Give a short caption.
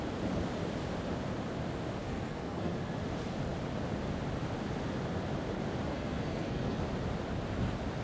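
Sea surf rushing and breaking over shore rocks: a steady wash of water.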